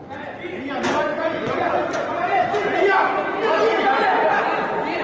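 Several voices shouting and talking over one another, echoing in a large indoor football hall, with a few sharp knocks, typical of a ball being kicked.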